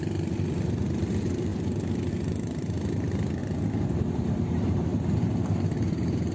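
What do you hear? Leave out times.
Fishing boat's engine running steadily under way, with water rushing along the hull, as the net is paid out over the side.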